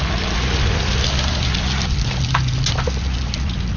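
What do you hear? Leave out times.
Steady hiss of water spraying, over a low steady machine hum, typical of a house-washing rig running.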